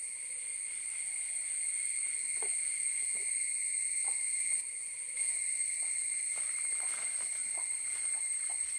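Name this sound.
insect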